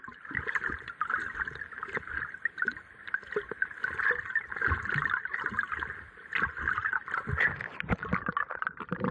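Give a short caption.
Underwater sound picked up by a submerged action camera in its waterproof case on a lake bed: a steady, muffled crackling and gurgling of water with many small irregular clicks and knocks.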